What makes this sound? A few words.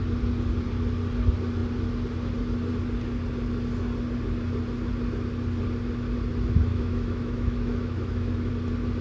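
electric fan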